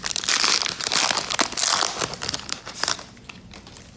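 Foil wrapper of a Topps Chrome trading-card pack crinkling and tearing as the pack is opened and the cards are slid out. It stops about three seconds in.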